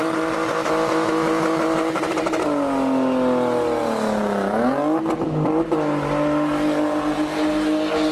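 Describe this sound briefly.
BMW E30 engine held at high, steady revs as the car spins donuts, rear tyres spinning and squealing in smoke.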